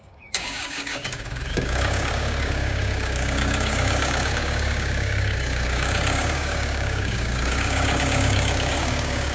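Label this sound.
tractor engine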